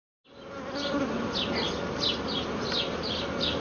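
Honeybees humming steadily over an open hive full of bees, fading in about half a second in. Short high chirps repeat about twice a second above the hum.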